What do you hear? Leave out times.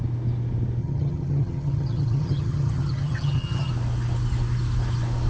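A steady low hum with faint, scattered high bird chirps over it.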